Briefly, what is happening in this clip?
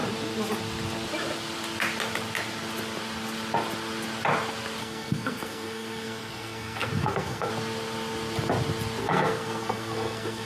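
Metal table top of an old table saw knocking and clanking against its base as it is shifted and seated by hand: a scattered series of sharp knocks.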